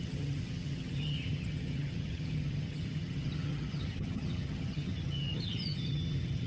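Summer field ambience: a steady low rumble of wind through grass and trees, with a few short, faint bird chirps, and a single brief tap about halfway through.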